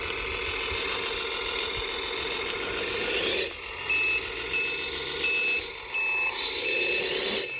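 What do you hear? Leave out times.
RC model tipper truck's motor and drivetrain running steadily.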